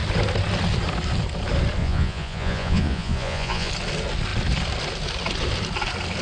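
Wind buffeting the microphone with a heavy low rumble, over the rattle and scattered clicks of a cyclocross bike riding over rough ground.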